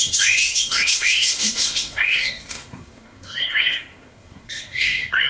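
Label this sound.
parrot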